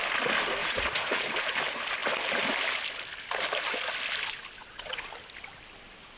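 Hooked king (chinook) salmon thrashing at the river surface: a run of heavy splashes, loudest about two and a half seconds in, that die away after about four and a half seconds into a few smaller splashes.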